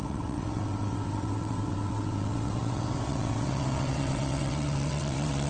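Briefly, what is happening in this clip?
High-horsepower truck engine pulling hard under load, its pitch climbing slowly and steadily through one long gear.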